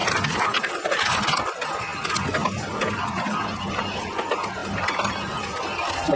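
Hand ratchet wrench clicking in short, irregular runs while bolts are tightened on a steel sawmill frame, with occasional clinks of metal on metal.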